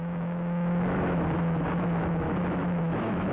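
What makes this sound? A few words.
rally car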